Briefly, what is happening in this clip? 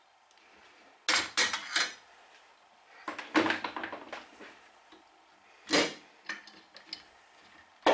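Steel G-clamps being handled and set down on a wooden workbench: irregular clanks, rattles and knocks of metal on wood in a dozen or so separate bursts.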